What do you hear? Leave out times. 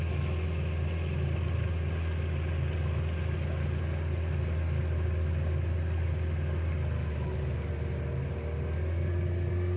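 A river longboat's motor running steadily under way.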